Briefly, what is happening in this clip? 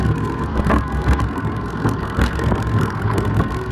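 Road bicycle in motion.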